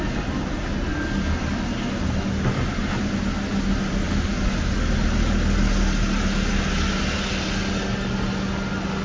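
A motor vehicle's engine running close by on the street, a steady low hum that grows louder for a few seconds past the middle and then eases off.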